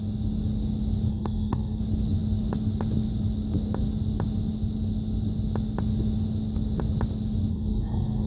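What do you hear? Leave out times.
Scroll button of a Konnwei KW806 OBD2 code reader clicking as it is pressed over and over.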